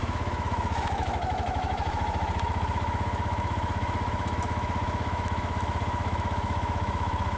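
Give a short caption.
A vehicle engine running near idle, with a steady whine that drifts up and down in pitch.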